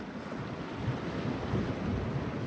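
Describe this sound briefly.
Sea waves washing against a rocky shore, with wind rumbling on the microphone.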